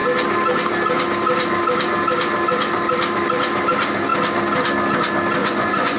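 Mughal Sunrise 'black' diesel oil engine, rated 18/20 HP at 300 rpm, running steadily: a continuous mechanical hiss and clatter with a regular click about three times a second.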